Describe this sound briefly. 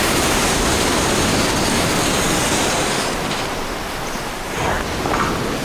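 Whitewater rapids rushing and splashing close around a kayak as it runs a river rapid: a loud, steady roar of turbulent water.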